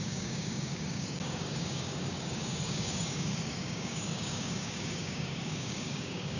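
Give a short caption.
Jet aircraft engines running steadily on an airport apron: a continuous low rumble with a thin, steady high-pitched whine over it.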